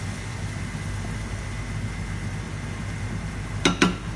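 Steady low rumble of a pot of chicken simmering on the stove, with two sharp knocks close together near the end as a wooden spatula strikes the pot.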